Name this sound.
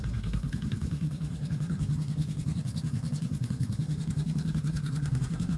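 motorcycle engine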